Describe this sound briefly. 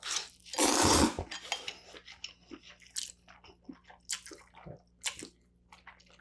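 Close-miked eating sounds of spicy cold noodles with thin-sliced pork: about three loud noodle slurps with chewing between them.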